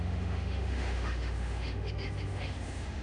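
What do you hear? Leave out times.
Scania 113H truck's inline-six diesel engine running under load, heard from inside the cab as a loud, steady low drone.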